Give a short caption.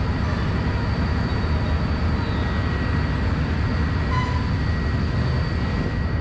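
A ferry boat under way: a steady, loud low engine rumble with the rush of wind and water. Faint steady high whines sit above it.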